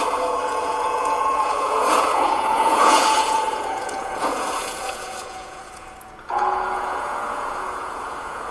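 Anime trailer soundtrack playing faintly: sustained droning tones that swell about one and a half to three and a half seconds in, fade away, then cut suddenly to a new, quieter drone a little before halfway.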